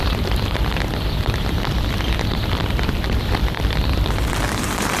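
Light rain: scattered drops ticking close by over a low steady rumble, with one louder tick about one and a half seconds in.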